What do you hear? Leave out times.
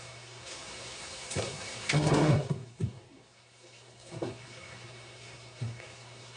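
A large yellowtail being handled and turned over on a wet cutting board: a few wet knocks and slaps over a steady low hum.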